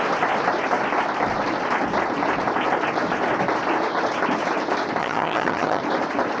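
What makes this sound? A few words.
audience applause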